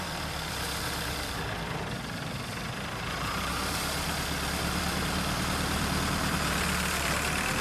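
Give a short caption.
Tractor's diesel engine working hard as it tows a stuck pickup out of deep sand by a chain, with its tyres churning the sand.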